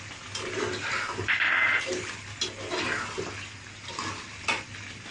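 A spatula stirring thick beef curry in a pot: wet sloshing and scraping against the pan, with a louder scrape about one and a half seconds in.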